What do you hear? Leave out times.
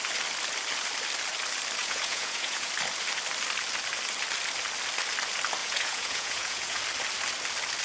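Small waterfall: a thin stream of water falling over rock ledges and splashing onto the rocks below. A steady, hissing rush of water with many small close-up splashes pattering through it.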